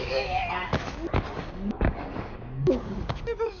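Feet landing on an icy brick wall after a parkour jump, knocking and scuffing several times as they slip in a near fall, with a man's short exclamations.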